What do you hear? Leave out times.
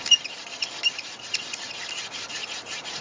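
Hand-drill fire set.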